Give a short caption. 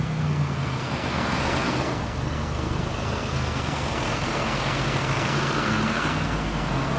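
Nissan Fairlady Z (Z31 300ZX) exhaust through aftermarket headers and a one-off muffler, idling steadily.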